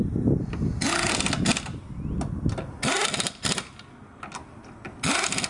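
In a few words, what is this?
impact wrench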